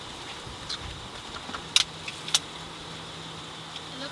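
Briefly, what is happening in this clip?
Steady low background rumble of a car.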